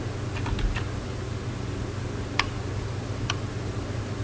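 A few isolated, sharp clicks from computer controls being worked at a desk, spaced about a second apart, over a faint steady low hum.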